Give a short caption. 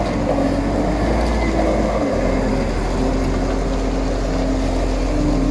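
Case 721F wheel loader's 6.7-litre turbocharged six-cylinder diesel running while its backup alarm beeps steadily.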